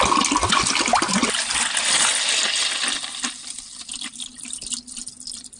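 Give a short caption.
Liquid poured from a plastic soda bottle into a clear plastic cup.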